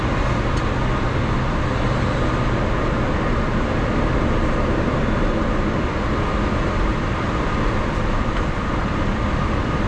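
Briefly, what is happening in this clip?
Cabin noise of a Boeing 777-300ER taxiing, heard from a window seat over the wing: its GE90-115B engines running at taxi power as a steady drone with a few held tones, together with the rumble of the aircraft rolling along the taxiway.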